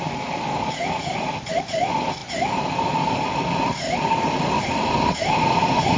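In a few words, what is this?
pulsejet engine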